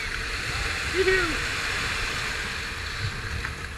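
Rushing white water churning around a kayak running a rapid, a steady hiss of broken water, with brief shouted calls near the start and about a second in.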